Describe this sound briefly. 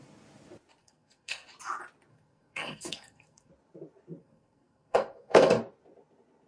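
Snail shells and a fork knocking and clattering against a stainless steel sink and metal colander as snails are handled.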